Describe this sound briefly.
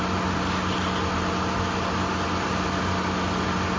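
Circular sawmill running with a loud, steady drone from the blade and its drive.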